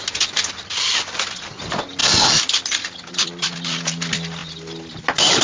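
Cordless drill running steadily for about two seconds as it drives a screw into the wooden coop frame, with a louder clatter shortly before and another near the end.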